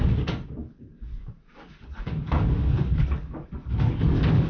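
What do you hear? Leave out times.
A wooden kitchen base cabinet is shoved and slid across the floor into place, making scraping and rumbling with sharp knocks of wood.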